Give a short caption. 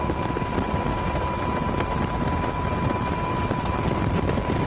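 Helicopter engine and rotor noise heard from inside the cabin.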